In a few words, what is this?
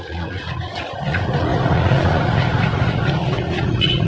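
vehicle engine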